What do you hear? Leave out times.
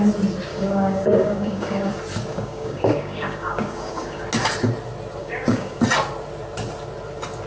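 Wooden spatula stirring and scraping in a frying pan of noodles, minced meat and tomato sauce, with irregular knocks and clatter of utensils and containers against the pan and counter.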